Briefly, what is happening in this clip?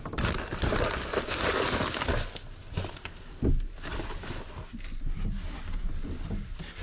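Rummaging through food stored under a truck-bed sleeping platform: plastic bags and snack packaging rustle and crinkle in bursts.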